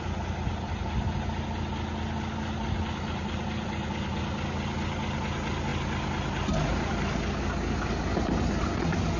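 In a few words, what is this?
industrial fan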